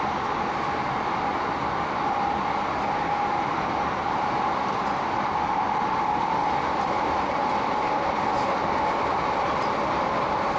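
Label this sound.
train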